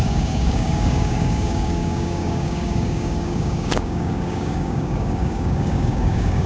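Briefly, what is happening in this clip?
Car driving slowly: steady low engine and tyre rumble, the engine's hum drifting slightly in pitch as the speed changes, with a few faint ticks.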